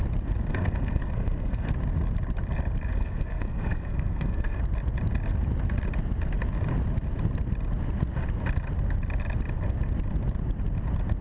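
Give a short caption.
Wind rushing over a camera microphone mounted on a hang glider in flight: a steady, loud, deep rumble of airflow buffeting that never lets up.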